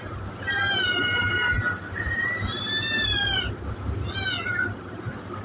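Cat meowing: a few high-pitched, drawn-out meows, the longest about a second, then a short falling meow near the end.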